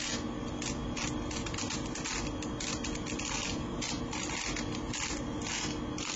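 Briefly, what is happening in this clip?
A plastic Rubik's Cube being turned by hand.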